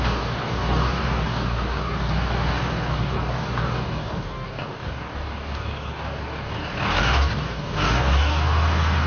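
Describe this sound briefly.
Cummins ISB 5.9-litre inline-six diesel engine of a 1995 Ford F800 truck running, its low note shifting in pitch and strength several times.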